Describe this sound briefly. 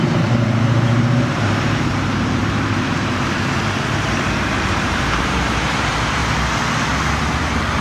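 A series of cars driving past one after another, with engine hum and tyre noise on the road. The sound changes abruptly several times as one pass gives way to the next.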